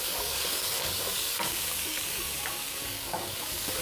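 Chopped onions and garlic sizzling in oil in a frying pan, stirred with a wooden spoon, with a few short knocks of the spoon against the pan.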